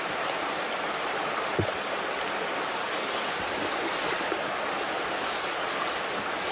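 Shallow stream water running, a steady rush, with one sharp knock about two seconds in.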